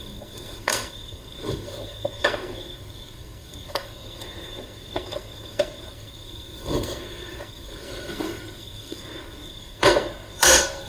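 Rear axle bolt of a Honda CB125E being worked through the wheel hub, spacers and swingarm: scattered metallic clicks and knocks, then a run of five sharp knocks about two a second near the end.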